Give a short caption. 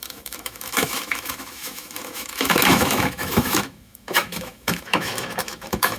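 Clear plastic blister-tray packaging of a trading-card box crackling and clicking as it is handled and pulled apart, in irregular bursts.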